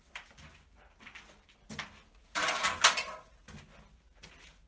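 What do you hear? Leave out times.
Footsteps and scuffs on a debris-strewn concrete floor in a small brick room, irregular knocks and shuffles.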